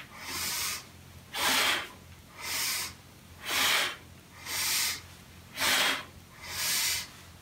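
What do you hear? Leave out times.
A man breathing audibly through a Pilates Double Leg Stretch.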